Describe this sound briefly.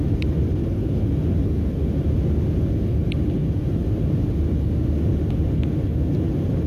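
Steady low rumble of jet engines and rushing air heard inside the cabin of a Southwest Airlines Boeing 737 climbing out after takeoff, with a few faint ticks from the cabin.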